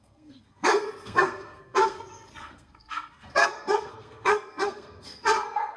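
A dog barking over and over: about nine sharp barks, some in quick pairs, with a pause of a second or so near the middle.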